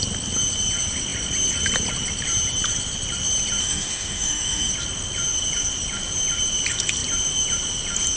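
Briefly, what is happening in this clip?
Outdoor lakeside ambience: a steady high-pitched insect drone with a faint pulsing chirp, over a low wind rumble on the microphone.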